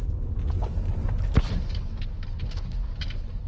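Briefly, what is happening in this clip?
A steady low rumble of background noise.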